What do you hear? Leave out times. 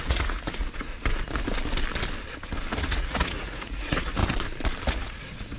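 Mountain bike riding fast down a rough trail: the tyres crackle over dirt, roots and rocks, with a dense, continuous clatter of knocks and rattles from the bike.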